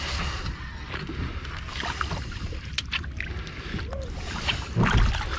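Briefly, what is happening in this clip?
Small-boat ambience on the water.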